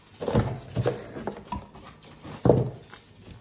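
Snack wrappers and a paper booklet being handled at a table: a few soft knocks and rustles, the loudest near the end of the first three seconds, then quieter rustling.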